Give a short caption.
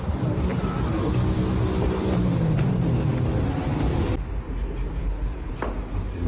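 Street traffic noise: a steady low rumble with a car passing.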